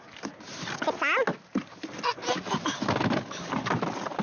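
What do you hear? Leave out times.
Sped-up sound of cardboard banana boxes being knocked, shoved and dropped into a small hatchback's boot, with scuffing steps, all raised in pitch by the fast-forward. A high-pitched, sped-up voice calls out a count several times between the knocks.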